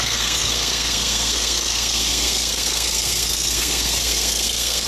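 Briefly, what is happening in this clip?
Street traffic.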